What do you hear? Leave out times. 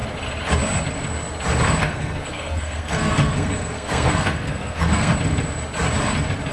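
ABB IRB120 six-axis robot arm's servo motors running as it moves a paintbrush between the paint cups and the paper.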